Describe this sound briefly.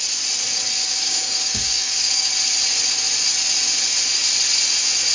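Small electric motor of a model locomotive running on a bench power supply after a couple of brief clicks.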